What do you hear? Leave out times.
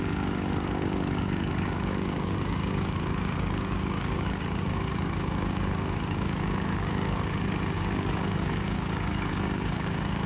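Small gasoline engine of a portable transfer pump running steadily under load, pumping liquid through a hose into a crop-duster's hopper.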